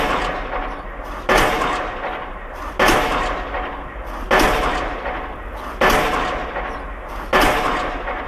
Russia, Severodvinsk - construction of buildings, the installation of piles
construction of buildings, the installation of piles
стройка, забивка сваи
recorded on zoom h4n + roland cs-10em (binaural recording)
4 January 2013